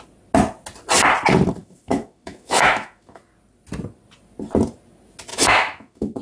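Chef's knife chopping a white Korean radish into chunks on a wooden cutting board: a string of uneven knocks as the blade cuts through and strikes the board, some with a short scrape.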